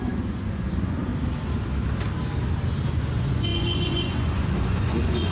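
Steady road traffic noise, a low rumble of passing vehicles, with a short vehicle horn toot about three and a half seconds in.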